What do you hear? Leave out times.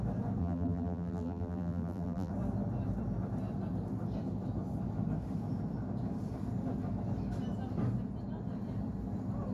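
Steady rumble of an ER9-series electric multiple unit running at speed, heard inside the carriage: wheels on the rails and the train's running gear, with a constant low hum.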